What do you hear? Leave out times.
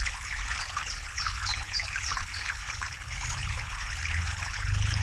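Small woodland stream trickling and splashing over a low drop, a steady rushing babble of water.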